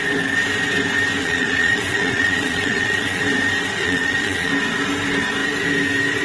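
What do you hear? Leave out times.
Electric stand mixer with a whisk attachment running at speed, a steady high motor whine, as it beats shredded coconut into whipped egg whites.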